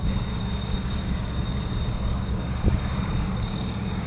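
A vehicle engine idling steadily, with a thin steady high whine above it and a single brief knock about three seconds in.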